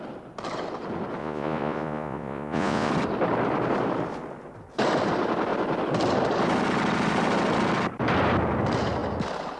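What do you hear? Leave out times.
Gunfire and explosions in short, abruptly cut bursts.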